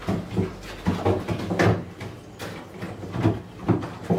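Plastic dessert packs being put away on refrigerator shelves: a run of irregular light knocks and clatters.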